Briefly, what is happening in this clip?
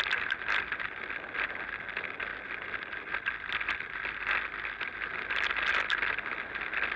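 Bicycle ride over pavement and block paving, recorded on a Drift HD170 action camera: a steady hiss of tyre and wind noise with frequent sharp rattles and clicks as the bike and camera jolt over bumps.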